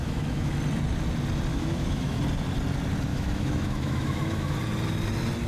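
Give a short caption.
A pack of motorcycles riding slowly together, heard from the saddle of a Honda Rebel 1100 with its parallel-twin engine: a steady low engine rumble.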